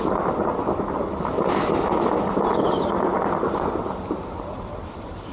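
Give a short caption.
Heavy distant gunfire.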